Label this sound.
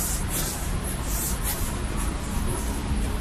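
footsteps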